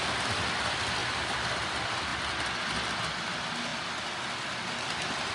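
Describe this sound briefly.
Lionel Scout model train running around its track, a steady rolling rumble and hiss of its wheels on the rails.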